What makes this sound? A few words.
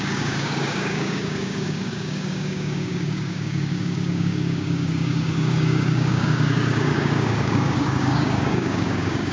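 vehicle engine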